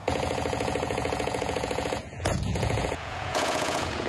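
Machine-gun fire in rapid, continuous bursts during a tank live-fire drill, with a heavier, deeper burst about halfway through and a second run of rapid fire near the end.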